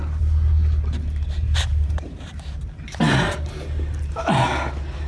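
A winded man breathing hard and panting, with two loud gasping breaths about three and four seconds in, over a low steady hum.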